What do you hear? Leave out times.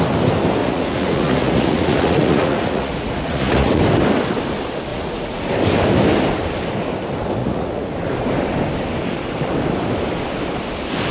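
Ocean surf: waves washing in.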